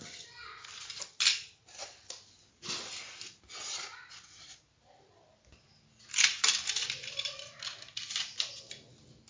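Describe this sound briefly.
Utility knife cutting through cardboard around paper templates: repeated short scraping strokes of the blade, with cardboard and paper rustling as the sheet is handled.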